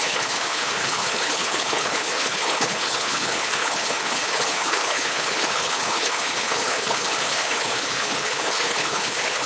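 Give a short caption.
A small mountain creek cascade pouring between rocks into a shallow pool: a steady splashing rush of falling water.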